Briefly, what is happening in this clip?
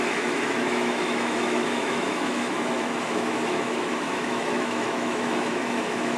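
Kalamazoo 9x16 horizontal bandsaw running and cutting through a metal pipe held in its vise: a loud, steady motor-and-blade drone with a humming tone.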